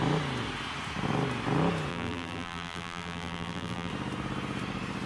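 Honda CX500 V-twin motorcycle engine, just started after sitting about two months, blipped three times in quick succession with the revs falling back after each. It then settles into a steady idle.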